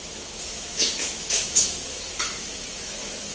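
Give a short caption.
A person sucking and slurping at a boiled fish head while eating with the hands.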